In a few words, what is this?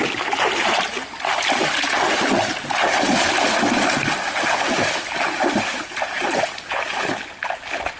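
water splash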